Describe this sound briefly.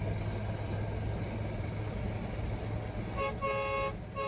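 A vehicle engine running steadily.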